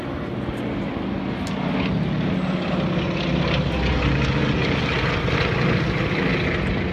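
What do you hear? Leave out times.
Vintage twin-engine propeller airliner flying low past, its piston engines droning steadily.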